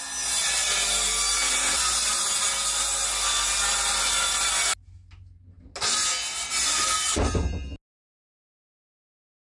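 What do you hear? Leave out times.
Circular saw running along a guide rail, cutting plywood.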